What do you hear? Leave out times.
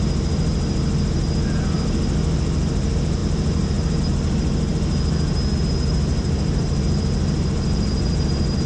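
Helicopter in flight: steady, unbroken engine and rotor noise, heaviest in the low end, with a thin high whine held steady over it.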